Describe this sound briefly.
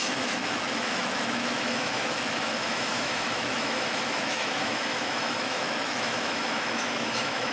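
Steady hum and hiss of kitchen ventilation.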